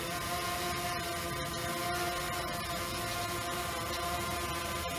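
DJI Phantom 3 Standard quadcopter flying close overhead, its four propellers giving a steady buzzing whine made of several held pitches.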